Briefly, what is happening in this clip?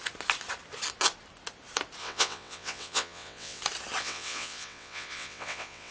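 Paper stickers peeled off a sticker sheet and the sheet handled.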